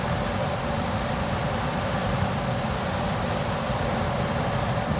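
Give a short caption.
Claas Trion 530 combine harvester running steadily: an unchanging drone with a constant whine through it.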